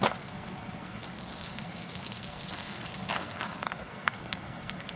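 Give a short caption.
Crackling and hissing from a hot raku pot smoking on its stand, with a few sharp ticks.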